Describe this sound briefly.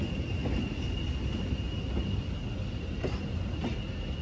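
Diesel-hauled train running on the line with a steady low rumble.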